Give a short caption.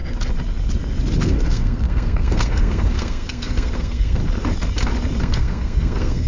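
Mountain bike riding down a dirt singletrack: a steady low rumble of tyres and wind on the helmet-level microphone, with scattered rattles and knocks from the bike over rocks and roots.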